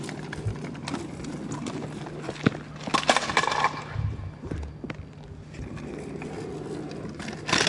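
Kick scooter's small wheels rolling and rattling on asphalt, with scattered clicks and knocks and two louder scraping clatters, about three seconds in and again near the end.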